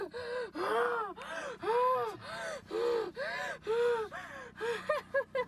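A woman's voice making rhythmic, high-pitched gasping cries, each rising and falling in pitch, about two a second, quickening into short rapid ones near the end: the panting cries of an acted ghost possession.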